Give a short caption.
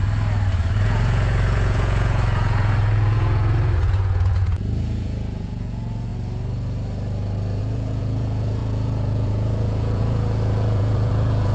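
Quad ATV engine running steadily under load as it tows a loaded firewood trailer.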